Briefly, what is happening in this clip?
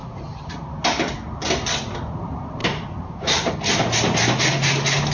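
Hand tools clicking and clinking on steel as nuts are taken off a bearing's bolts.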